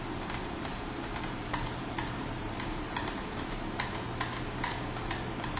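Irregular light clicks from a computer's controls, about two to three a second, over a steady background hiss, as the trading chart on screen is scrolled forward.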